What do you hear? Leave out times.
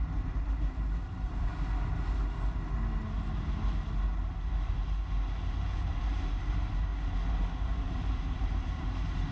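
Personal watercraft engine running at speed over water, with heavy wind rush on the microphone.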